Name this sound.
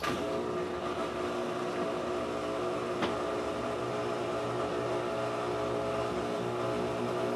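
washing machine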